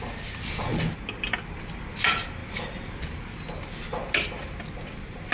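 A hand screwdriver fitting screws through a brake bracket into a metal bike frame: light ticks and three sharp clicks as the screws and parts are handled, the loudest near the end.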